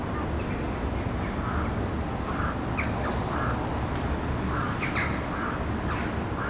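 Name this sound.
crow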